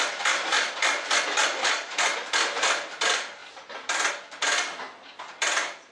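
A quick series of sharp knocks, about three a second, slowing and stopping about five and a half seconds in.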